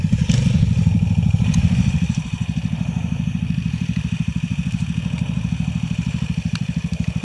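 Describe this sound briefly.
Quad bike (ATV) engines.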